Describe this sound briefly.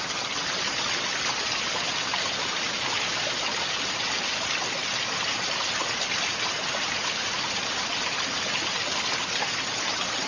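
Steady running-water sound, an even bright hiss like a flowing stream, starting suddenly and holding without change.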